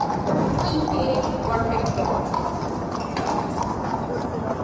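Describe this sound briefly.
Hoofbeats of a horse trotting on an indoor arena's sand footing: a regular run of soft footfalls.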